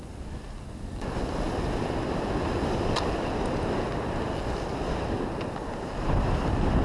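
Wind rushing over a helmet-mounted camera's microphone as a kite-skier glides over snow, swelling about six seconds in and again near the end as the skis carve a turn through soft snow.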